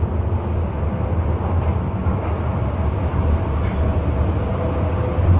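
Interior of an MTR M-Train carriage running along the Tsuen Wan Line: a steady low rumble of wheels on rail and running gear, growing slightly louder near the end.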